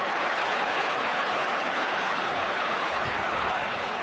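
Stadium football crowd noise, a steady, even wash of many voices with no single sound standing out.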